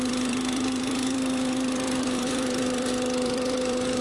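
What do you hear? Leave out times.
Billy Goat KV601SP walk-behind leaf vacuum running steadily under load as it is pushed over cut dry grass, vacuuming it up.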